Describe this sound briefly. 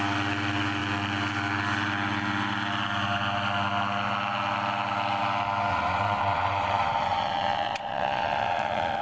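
Paramotor engine and propeller running at high throttle for a take-off run, a steady buzzing drone.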